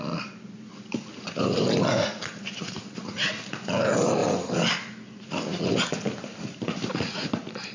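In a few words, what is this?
dog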